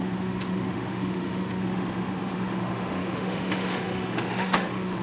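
Freezer running with a steady hum, with a few faint clicks scattered through it.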